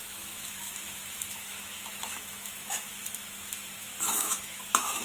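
Rice stir-frying in a kadai with a faint, steady sizzle as a steel spoon stirs it. The spoon scrapes and knocks against the pan a few times, with a louder scrape just after four seconds and a sharp knock about five seconds in.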